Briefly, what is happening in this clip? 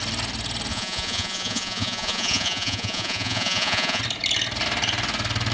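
A power tool cutting a hole through drywall for an in-wall speaker.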